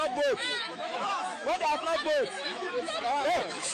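Several people's voices talking loudly over one another, an excited crowd chatter.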